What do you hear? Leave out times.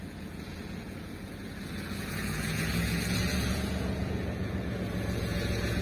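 Diesel-hauled train of passenger coaches rolling past, with a loud, steady noise of wheels on rails.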